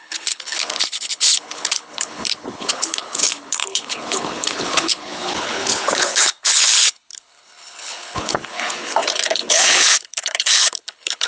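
Cordless impact wrench and impact driver hammering in short bursts on suspension bolts and strut-top nuts while coilovers are fitted to a Mazda Miata, between scattered clicks and clanks of tools and parts, cut together with sudden starts and stops.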